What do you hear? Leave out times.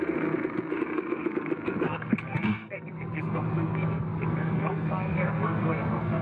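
A dirt bike engine idling.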